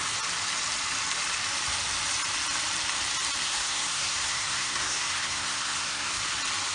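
Steady frying sizzle from hot oil as thin matchstick-cut raw potatoes are dropped in by hand, with minced meat frying in a second pan. The oil is hot but not yet very hot.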